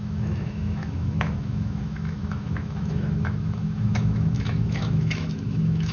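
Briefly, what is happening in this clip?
Maltese dog chewing pieces of a peanut butter cookie.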